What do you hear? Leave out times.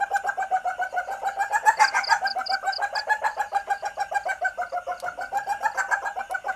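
Common palm civet (musang pandan) calls, given as a female in heat calling males.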